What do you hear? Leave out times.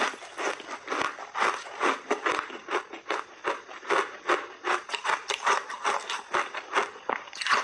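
Close-up crunching and chewing of frozen layered crushed-ice blocks: a dense, unbroken run of sharp crackles and crunches.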